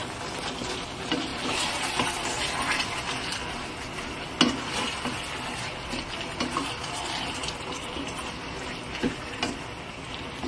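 Fried chicken wings sizzling in sauce in a nonstick wok while being stirred and tossed with a spatula, with a steady sizzle and occasional sharp knocks of the spatula against the pan. The sound drops out for a split second just at the start.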